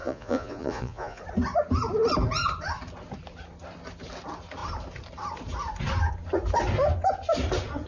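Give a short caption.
18-day-old Weimaraner puppies giving short, high-pitched yelps, whines and small barks in scattered bursts.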